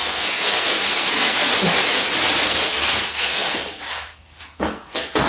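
Black plastic bag rustling and crinkling as a heavy manual transmission is hauled out of it, followed by a few sharp knocks near the end.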